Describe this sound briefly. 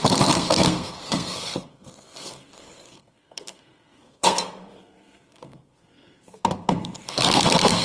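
Cordless power driver backing out three Phillips screws from a truck's door-mirror mount: a rapid rattle in three separate bursts, with a few light clicks of handling between them.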